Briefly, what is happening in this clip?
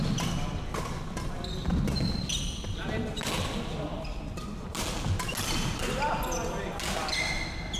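Badminton play in a large, echoing sports hall.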